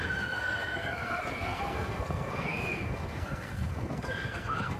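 Big Thunder Mountain Railroad mine-train coaster rumbling steadily along its track, with high wavering squeals rising over the rumble a few times.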